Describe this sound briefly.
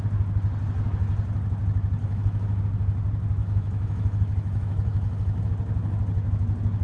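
The single-cylinder engine of a brand-new Honda Rancher 420 ATV running.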